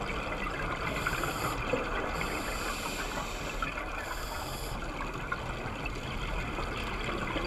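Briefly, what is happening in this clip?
Underwater sound of scuba divers breathing through their regulators.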